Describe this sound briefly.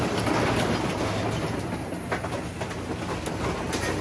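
Caterpillar D11 bulldozer's V12 diesel engine working hard.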